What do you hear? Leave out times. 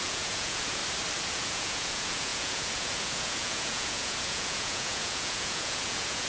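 Steady, even hiss with no other sound: the noise floor of the recording.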